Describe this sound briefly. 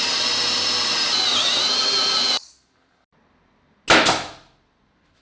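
Bench drill press boring a large hole in a wooden strip, its bit jamming in the cut. It switches suddenly to a Makita cordless drill driving a large Forstner-type bit through the wood, with a steady whine that bends in pitch just before it stops abruptly.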